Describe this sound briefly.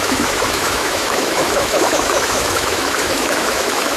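Mountain valley stream flowing close by: a steady, even rush of water over the stream bed.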